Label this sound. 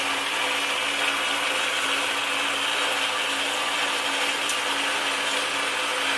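water sprayer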